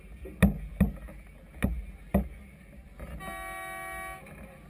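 Four sharp knocks in the first two and a half seconds, then a single steady horn blast about a second long.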